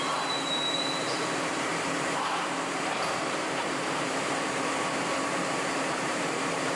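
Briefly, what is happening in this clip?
Breda A650 subway train pulling into the underground station and slowing to a stop.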